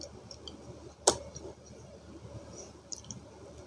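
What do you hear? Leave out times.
Wet Fuller's earth (multani mitti) paste being scooped by fingers from a steel bowl and eaten, making soft, irregular squishy mouth and finger noises.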